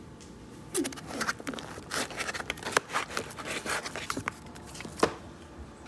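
Handling noise as a pistol is lifted out of a foam-lined hard case: a run of scrapes, rustles and small clicks starting about half a second in, with one sharper click near the end.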